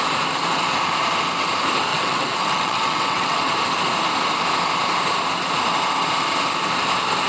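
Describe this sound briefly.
Machine running with a steady, dense mechanical noise and a high whine.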